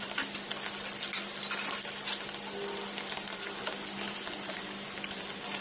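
Paneer cubes frying in melted butter in a nonstick kadai: a faint, steady sizzle with scattered small crackles and pops, most of them in the first two seconds, as the second side of the cubes fries.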